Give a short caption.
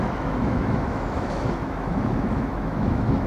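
Class 323 electric multiple unit pulling away and accelerating: a faint rising whine from its traction equipment over the steady rumble of its wheels on the rails.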